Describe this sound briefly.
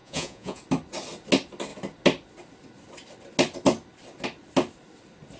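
A cat scratching and pawing at a cardboard box, a string of irregular scrapes and knocks on the cardboard in two bouts.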